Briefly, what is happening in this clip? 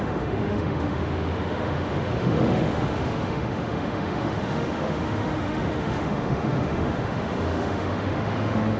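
Steady outdoor background rumble, even and unbroken, with no distinct sounds standing out.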